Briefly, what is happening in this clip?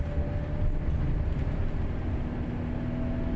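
Steady low rumble of a moving road vehicle, heard from inside.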